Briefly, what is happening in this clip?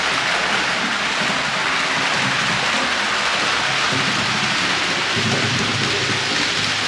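H0-scale model train, an EU44 electric locomotive model hauling coaches, running on layout track: a steady rolling hiss of wheels and motor whir over a low, wavering rumble.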